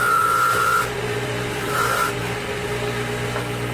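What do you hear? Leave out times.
Bench grinder motor running with a steady hum while a Mazda 13B rotary-engine rotor is pressed against its spinning wheel to clean the rotor face. There are three spells of higher-pitched grinding.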